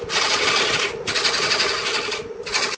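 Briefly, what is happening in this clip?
Wood lathe running with a hand-held turning tool cutting into a spinning wooden blank: a continuous scraping cut over the motor's steady hum.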